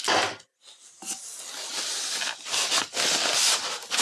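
Cardboard box and foam packing scraping and rubbing as an AV receiver is unpacked by hand: one short sharp rustle near the start, a brief gap, then about three seconds of uneven scraping.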